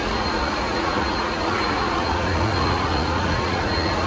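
Handheld hair dryer with a comb attachment running steadily as it is worked through hair: an even rushing blow with a faint high whine.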